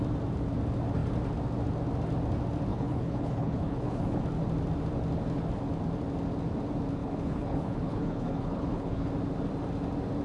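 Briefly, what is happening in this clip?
Volvo B7TL double-decker bus's diesel engine and drivetrain running, a steady drone heard inside the lower deck.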